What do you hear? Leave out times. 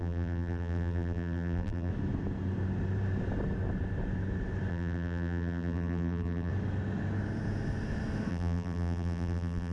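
Snowmobile engine and track running steadily at cruising speed, heard from the rider's seat, with a steady low engine hum under the noise of the track and rushing air.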